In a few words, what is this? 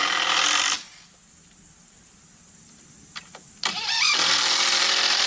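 cordless drill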